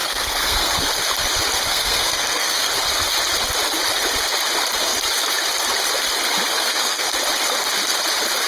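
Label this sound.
stream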